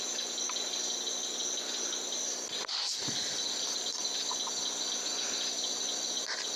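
Steady, high-pitched night insect chorus of crickets. A sharp click about two and a half seconds in, and a fainter one near the end.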